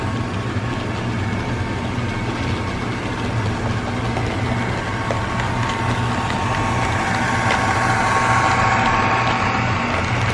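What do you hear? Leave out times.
HO scale model diesel locomotive and freight cars running past on the track.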